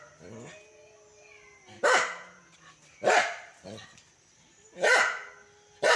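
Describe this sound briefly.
A dog barking.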